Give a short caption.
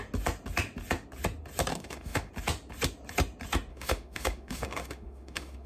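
A deck of Light Seers Tarot cards shuffled overhand by hand.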